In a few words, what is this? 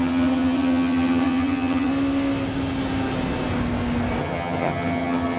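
race car engine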